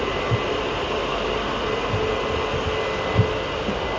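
Steady whirring rush of air from the air-conditioning of an Indian Railways 3rd AC sleeper coach, with a faint high whine held throughout. A few soft knocks come through, the loudest about three and a half seconds in.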